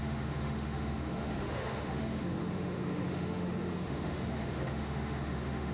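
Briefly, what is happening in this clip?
Single-engine light aircraft's engine and propeller droning steadily at constant pitch through the flight, heard from inside the cockpit.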